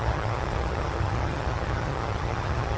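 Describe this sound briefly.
Steady outdoor roar: wind rumbling on the microphone over a wash of distant road traffic.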